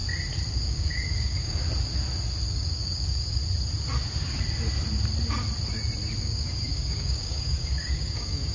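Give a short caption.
Steady high-pitched drone of insects, likely cicadas or crickets, over a low rumble, with a few faint clicks.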